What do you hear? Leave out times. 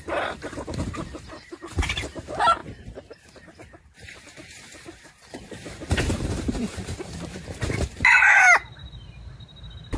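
Junglefowl roosters clucking and calling over and over.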